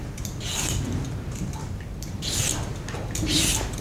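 Vegetable peeler scraping strips of skin off a cucumber: about three faint strokes roughly a second apart.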